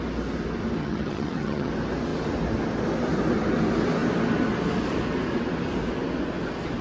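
NJ Transit Comet passenger coaches rolling past as the train departs, a steady rumble of wheels on the rails that swells a little about three and a half seconds in.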